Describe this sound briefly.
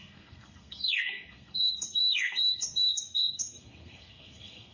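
Caged raja perling (Sulawesi myna) calling actively.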